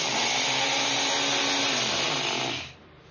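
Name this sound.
mixer grinder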